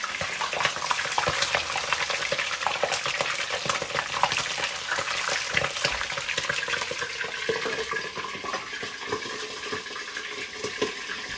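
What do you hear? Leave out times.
Lamb frying in hot oil in a plov kazan: a dense, steady sizzle with fine crackling spatter.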